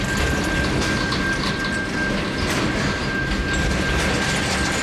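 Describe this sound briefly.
Freight train wagons rolling past at speed, a steady rumble and clatter of steel wheels over the rails, with a thin steady high whine running throughout.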